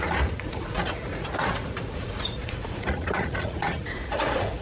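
A spatula scraping and tapping against a frying pan while stirring scrambled eggs: a few separate light knocks and scrapes, spread out over several seconds.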